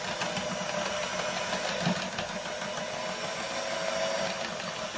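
Electric hand mixer running steadily, its beaters whisking Yorkshire pudding batter in a bowl.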